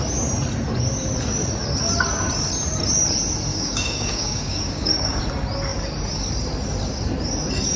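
A flock of swifts screaming in flight: many short, high-pitched calls overlapping one another, over a low steady hum of street noise.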